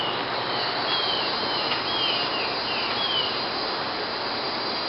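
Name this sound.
bird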